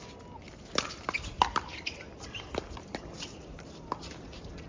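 Pickleball paddles hitting a plastic pickleball: a series of sharp pops at irregular intervals during a rally, the loudest about a second and one and a half seconds in.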